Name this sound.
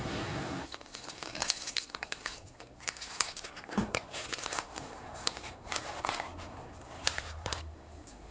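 paper packet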